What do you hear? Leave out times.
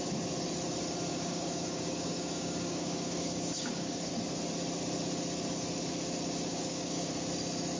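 Multi-head CNC router running, its spindle whining steadily as the bit cuts a wood-based board.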